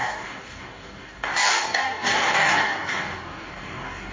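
Hand crimping tool for drywall profiles (profile stapler) squeezed onto galvanised steel profiles, giving a few metallic crunches and clicks as it stakes them together. The loudest comes about one and a half seconds in.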